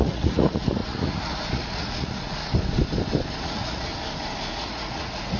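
Engine of a truck-mounted crane running steadily, with uneven low rumbling surges over it.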